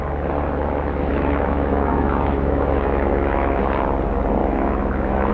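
Small multirotor drone's propellers and motors buzzing steadily in flight, a constant pitched drone over a low hum.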